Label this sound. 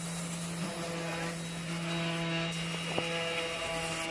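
spray gun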